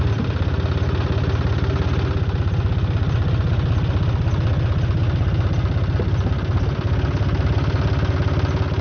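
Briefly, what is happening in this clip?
John Deere 5041C tractor's three-cylinder diesel engine running steadily near idle as the tractor creeps forward.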